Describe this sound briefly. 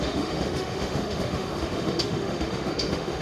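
A long rake of loaded sugarcane bins on a two-foot-gauge cane tramway rolling past close by. The steel wheels keep up a steady rumble and clatter on the rails, with many scattered clicks.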